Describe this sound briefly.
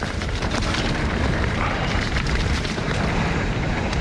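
Heavy wind buffeting a GoPro's microphone.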